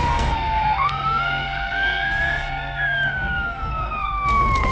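Police siren on a slow wail: the tone falls, turns and rises about a second in, peaks about three seconds in, then falls again. A few short sharp knocks sound over it, two of them near the end.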